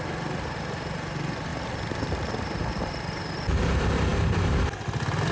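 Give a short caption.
Engine of a moving vehicle running steadily, with road and wind noise.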